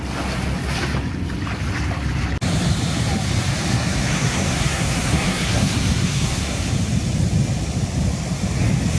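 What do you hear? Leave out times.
Wind buffeting the microphone and water rushing past the hull of a sailing boat underway.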